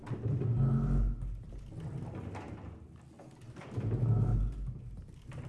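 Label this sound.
wooden instrument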